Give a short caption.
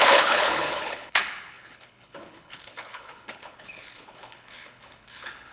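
Workshop noise from stripping a pickup's front end.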